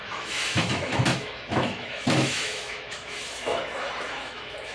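Knocks and clatters of kitchen cupboard doors and things being handled: a run of short knocks, the loudest about two seconds in, and a sharp knock near the end.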